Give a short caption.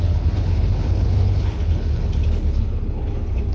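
Scania N230UD double-decker bus's rear-mounted diesel engine and road noise, heard inside the passenger cabin as a steady low rumble.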